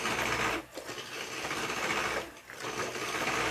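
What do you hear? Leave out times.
A cow being milked by hand.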